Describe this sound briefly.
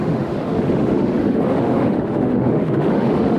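Jet engines of a Boeing 737 heard from inside the cabin on the landing rollout.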